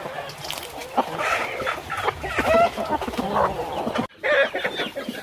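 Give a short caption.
Domestic chickens clucking, with a rooster crowing, heard in several short segments broken by brief silent cuts.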